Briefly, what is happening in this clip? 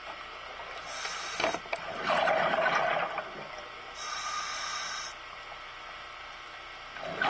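Scuba breathing through a regulator underwater: a hiss on each inhalation.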